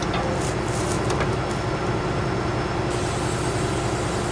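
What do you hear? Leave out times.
John Deere combine harvester running with a steady engine drone.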